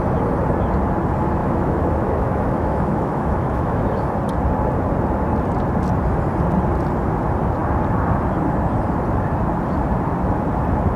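Steady low outdoor rumble with no single sound standing out, keeping an even level throughout.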